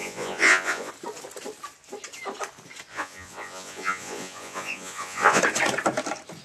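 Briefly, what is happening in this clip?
Mixed flock of chickens clucking and calling continually, many short overlapping calls.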